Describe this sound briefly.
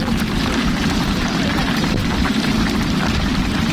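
Chicken deep-frying in a large cauldron of oil.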